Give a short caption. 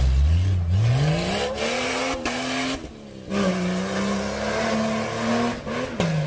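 Jeep Cherokee XJ engines revving up and down hard under load off road.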